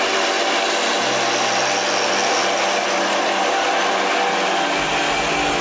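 Tractor with a disc mower cutting grass as it passes, giving a steady whirring noise with a low hum under it.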